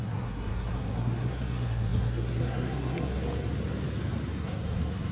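Steady low engine rumble of a passing motor vehicle, swelling a little about one and a half seconds in.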